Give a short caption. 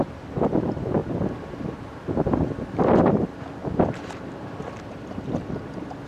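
Wind buffeting the microphone in irregular gusts.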